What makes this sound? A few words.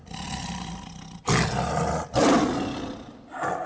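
tiger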